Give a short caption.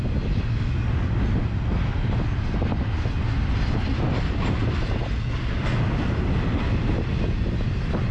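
Double-stack intermodal well cars of a freight train rolling past close by: a steady, loud rumble of steel wheels on rail, with scattered clicks and clanks from the wheels and couplings.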